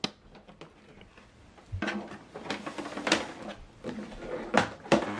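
A small click as the USB plug seats in the printer's rear port, then faint handling noise: the cable and hand rubbing and knocking lightly against the plastic printer case.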